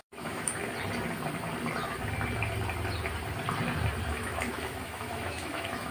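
Hot oil sizzling and bubbling around two breaded chicken katsu cutlets deep-frying in a pan: a steady crackling hiss. It cuts out briefly less than half a second in.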